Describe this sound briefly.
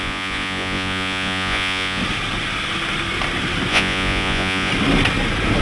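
Steady outdoor background noise picked up by a handheld camera's microphone.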